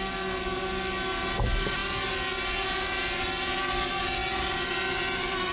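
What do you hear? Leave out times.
Small quadcopter drone hovering low, its propellers giving a steady whine of several tones at once.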